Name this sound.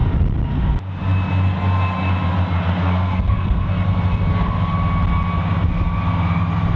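tow tractor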